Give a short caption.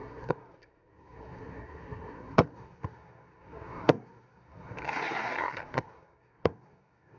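Aerial fireworks display: a rapid, irregular series of sharp bangs from shells launching and bursting.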